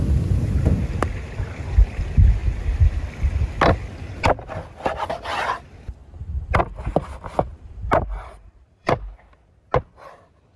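A large knife chopping through a rack of lamb on a wooden cutting board: about seven sharp, unevenly spaced chops, with some scraping of the blade between the first few.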